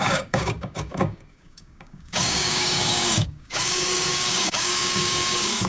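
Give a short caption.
Knocking and clicking of drawer parts being fitted into a chipboard kitchen cabinet.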